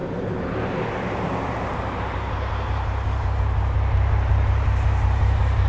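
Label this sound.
rumble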